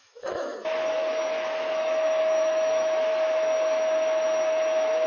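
A household appliance's electric fan motor running steadily: a constant whine over a rushing hiss, starting about half a second in.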